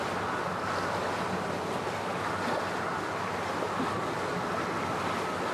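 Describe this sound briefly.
Engines idling steadily, mixed with wind and lapping water.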